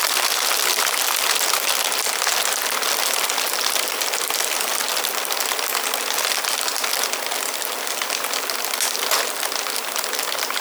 Sound effects > Objects / House appliances
scrunched plastic bag self-unfolding
A bunch of supermarket plastic bags nested into a larger plastic bag. First, these bags were scrunched to a very compact size, and then let were let expand on their own. The resulting sound remembers weak rain or a calm bonfire. Recorded with Zoom H2.
bag, bonfire, plastic, rain, unfolding